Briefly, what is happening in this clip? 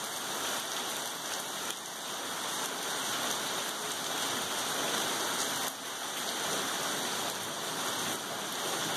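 Steady rain falling.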